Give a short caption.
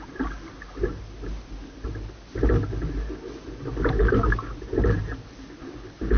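Single sculling shell being rowed at a steady pace.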